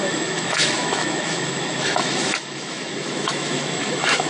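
A handful of sharp, short clicks at uneven intervals over a steady background hiss.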